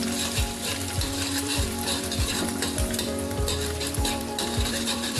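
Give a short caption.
Beaten egg sizzling in hot oil in a wok while a metal spoon stirs and scrapes it, with frequent clicks of the spoon against the pan.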